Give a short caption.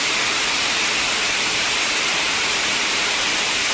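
Rushing white-water rapids: a steady, hissing rush of churning water.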